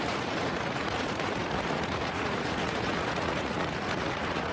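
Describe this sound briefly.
Motorcycle riding along a road: loud, steady wind rush on the bike-mounted microphone, mixed with engine and tyre noise.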